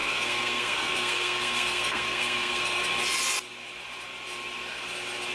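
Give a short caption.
Ridgid TS3650 table saw running with a steady motor hum, its blade cutting wooden boards in successive passes to form shiplap and scalloped profiles. The cutting sound changes abruptly several times, from one pass to the next.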